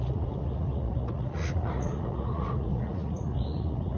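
Outdoor background: a steady low rumble with a few faint bird calls, one near the end.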